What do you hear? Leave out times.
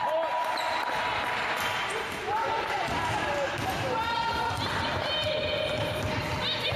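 Indoor basketball game: the ball bouncing on the wooden court, many short high squeaks from shoes on the floor, and players' voices, all echoing in a large sports hall.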